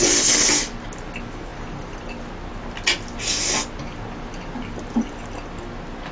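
A man slurping tomato spaghetti off chopsticks, close to the microphone: one slurp in the first second, then a sharp click about three seconds in, followed straight away by a second slurp.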